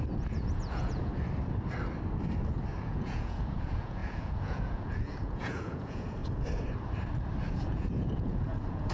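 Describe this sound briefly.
Rumbling, scuffing noise of a head-mounted camera and a climber's body and shoes rubbing against granite while jamming up a crack, with scattered sharp clicks of climbing gear.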